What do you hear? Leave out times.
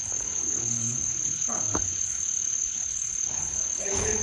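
Steady high-pitched trill of night insects such as crickets. A couple of light knocks as plastic water bottles are moved about in a cooler.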